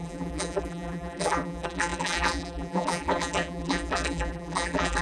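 Irregular sharp metallic clicks and clinks from a steel handle working a small hydraulic bottle jack that is pushing the cylinder head up off a Jaguar 4.2 XK engine block. A few clicks at first, then two or three a second from about a second in.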